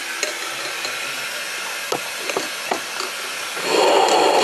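Handling noise as the camera is moved and set down: two short knocks a little under a second apart, then a brief rubbing swish near the end.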